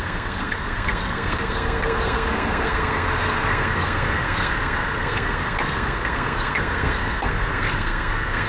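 A steady low hum and hiss, with faint high chirp-like ticks repeating about twice a second and a few light taps about five and a half and seven seconds in.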